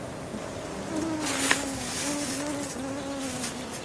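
A flying insect buzzing, its pitch wavering up and down, with a single sharp click about one and a half seconds in.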